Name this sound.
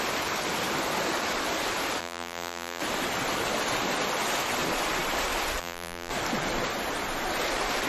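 rain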